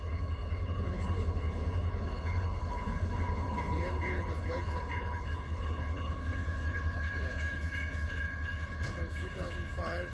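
Diesel freight locomotive rumbling past at close range, then loaded lumber flatcars rolling through the grade crossing. Steady high-pitched ringing tones sound over the low rumble.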